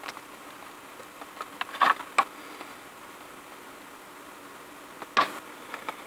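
Small plastic clicks and knocks as an HDMI plug and mini-HDMI adapter are handled and pushed into a Raspberry Pi Zero W's port. There are a few clicks about two seconds in, then one sharp click, the loudest, a little past five seconds, then faint ticks.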